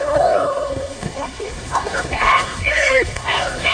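Children's voices calling out during play on the court, several short shouts and calls that sound more distant than a nearby speaker.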